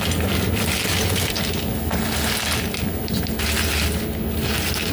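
Hands tossing and scrunching a heap of crisp, double-fried onion chur chur bhajiya on a steel plate: a dry crackling crunch that comes in several handfuls with short pauses between. The crunch is the sign of how crispy the fritters have fried.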